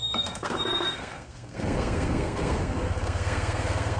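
Honda ADV150 scooter's single-cylinder engine idling, a low steady rumble that comes in about two seconds in.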